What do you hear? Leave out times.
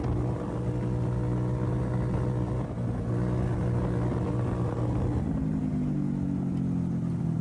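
TrailMaster XRS 150 buggy's GY6-type 150cc single-cylinder four-stroke engine under way on a road run.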